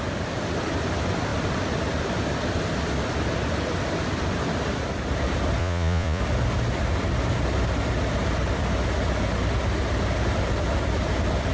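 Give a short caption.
Whitewater rapids rushing over rocks, a steady, dense rush of water.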